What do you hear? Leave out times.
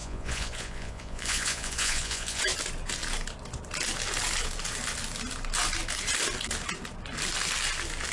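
Plastic and cellophane wrappers of Panini Prizm basketball card packs crinkling and tearing as they are handled and ripped open by hand, with sharp crackles at irregular moments.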